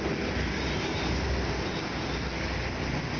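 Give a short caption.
Busy road traffic on a wet road: cars, motorcycles and a truck passing, their engines humming under a steady hiss of tyres on wet asphalt and rain.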